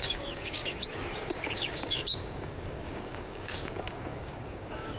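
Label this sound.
bird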